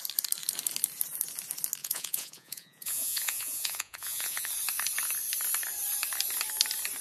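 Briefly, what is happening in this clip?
Aerosol spray-paint can hissing in long steady bursts, with a few short breaks between them.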